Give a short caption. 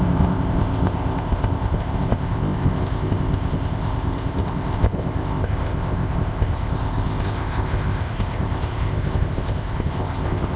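Wind buffeting a GoPro's microphone on a road bike at race speed: a steady low rumble with a hiss above it.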